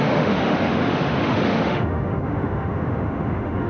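Steady roar of breaking surf and wind on a camcorder microphone, played back from old VHS tape. About halfway through, the highs drop out and the sound turns duller, then they return just before the end.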